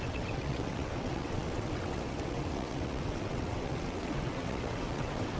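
Steady outdoor background noise, mostly a low rumble, with a quick run of faint high chirps about half a second in.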